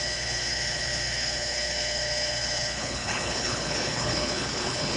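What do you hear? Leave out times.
Power-operated doors of a large Dover hydraulic freight elevator closing: a steady electric buzz.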